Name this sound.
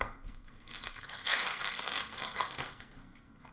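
card pack wrapper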